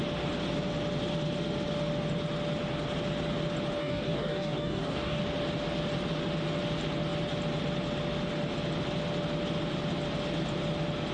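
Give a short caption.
Snack pellet production line machinery running steadily: a constant mechanical drone with a steady mid-pitched hum throughout.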